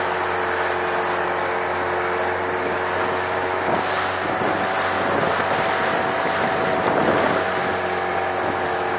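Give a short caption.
Motorboat engine running steadily under way, a stack of even hum lines, with wind on the microphone.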